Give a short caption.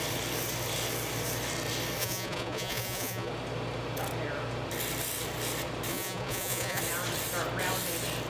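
Pneumatic drum sander running with a steady motor hum, while small wooden intarsia pieces are pressed against the sanding sleeve to shape them. The rasping sanding noise comes and goes in spells as each piece touches the drum and is pulled away.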